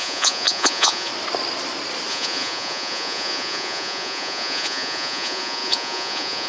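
Steady high drone of forest insects, with four quick sharp clicks about half a second to a second in.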